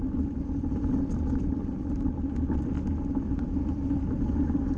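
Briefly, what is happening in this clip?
Mountain bike rolling over a dirt and gravel track, heard from a camera riding on the bike: a steady rumble of tyres, wind and vibration with frequent small clicks and knocks from bumps.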